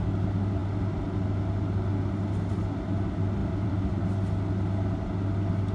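Steady low mechanical hum, like a fan or motor running in the room, with a few faint soft clicks of handling.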